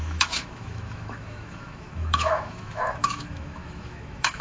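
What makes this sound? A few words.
dog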